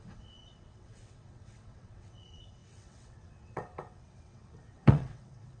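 A wooden mallet head being handled and set down on a wooden work board. Two light clicks come a little before four seconds in, then a solid knock about five seconds in as the head is stood upright. A faint, short high chirp repeats about every two seconds in the background.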